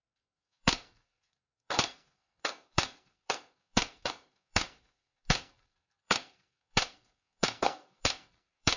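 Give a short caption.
Gunfire at an outdoor range.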